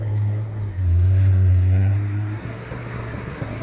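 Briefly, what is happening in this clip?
Engine of a forestry machine working under load.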